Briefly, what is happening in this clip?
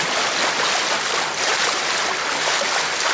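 Steady rush of wind on the microphone and sea water washing.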